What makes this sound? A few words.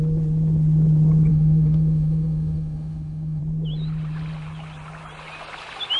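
birdsong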